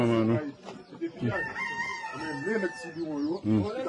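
A rooster crowing: one long held call starting about one and a half seconds in, with a man's voice briefly before and after it.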